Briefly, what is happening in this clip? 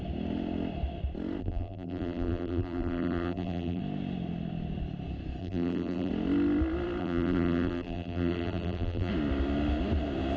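Motocross dirt bike engine close up, revving up and down as the rider works the throttle around the track, with brief drops where the throttle is shut off, and the bike rattling over the bumps.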